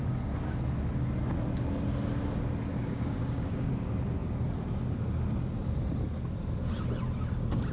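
A boat engine running steadily with a deep, even hum, mixed with wind rumble on the microphone.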